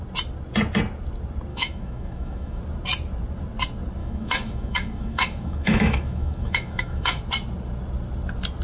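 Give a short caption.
Table knife clicking and scraping against the edge of a metal pot lid as it cuts small bits of nokedli dumpling batter off into the pot.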